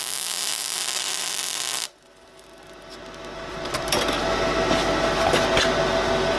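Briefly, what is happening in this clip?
Electric arc welding.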